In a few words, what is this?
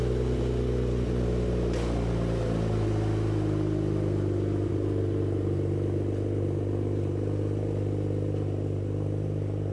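car engine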